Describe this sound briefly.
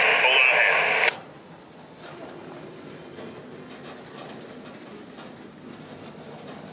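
Freight train cars rolling slowly past on the rails with light clicks and clanks.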